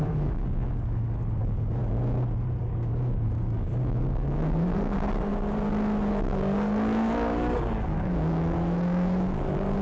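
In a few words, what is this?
car engine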